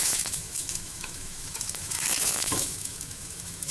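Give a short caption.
Aloo poha patties sizzling as they shallow-fry in ghee in a frying pan, with a few louder scrapes of a steel spatula against the pan as they are turned.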